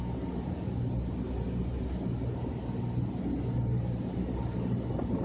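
A motorboat's engines running steadily under way, a low even drone, with the rush of water from the wake.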